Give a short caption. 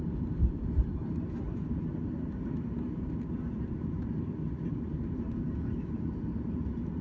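Boeing 737-800's CFM56 engines at taxi power, heard from inside the passenger cabin as a steady low rumble with a faint hum.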